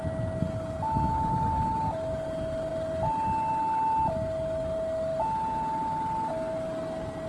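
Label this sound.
crossing alarm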